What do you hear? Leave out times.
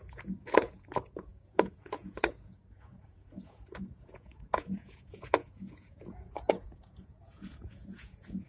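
German Shepherd puppy gnawing a hard calcium chew bone.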